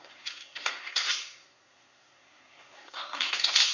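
Steel main bearing caps, bolts sitting in them, clinking and rattling against the block and each other as they are set onto the crankshaft of a Chevy 350 small-block, in two bursts of metal clatter about two seconds apart.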